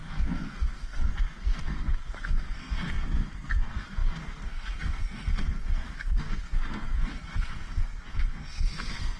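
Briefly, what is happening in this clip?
Trekking-pole tips and footsteps tapping on a tarmac lane as a hiker walks, with repeated irregular clicks over a low rumble of wind buffeting the microphone.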